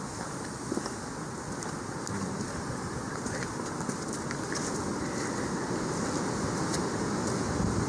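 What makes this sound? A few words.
footsteps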